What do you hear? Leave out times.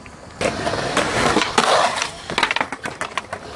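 Skateboard rolling on concrete, with sharp clacks of the board popping and landing.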